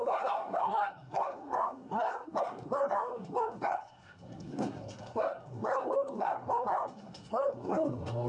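Small dogs barking over and over in short, high barks, with a brief lull about three and a half to four and a half seconds in.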